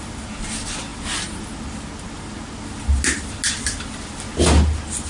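Diagonal side cutters snipping a red wire and its insulation: three sharp clicks about three to three and a half seconds in, then a louder, duller knock about four and a half seconds in.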